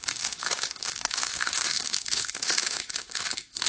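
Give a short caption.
Foil wrapper of a Select basketball card pack crinkling and tearing as it is handled and opened by hand.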